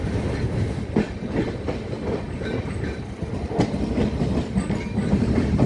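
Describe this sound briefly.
Indian Railways express passenger train running, heard from the open door of a coach: a steady wheel-and-track rumble with wheels clacking over rail joints and points.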